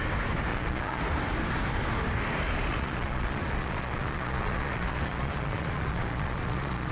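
Steady road traffic noise from a street close by, an even rush of passing vehicles, with a low engine hum coming up near the end.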